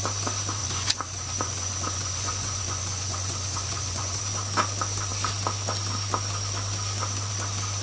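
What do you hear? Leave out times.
Jensen 20G toy steam engine ticking over slowly: a steady hiss of steam over a low hum, with light, irregular clicks and taps from the running engine.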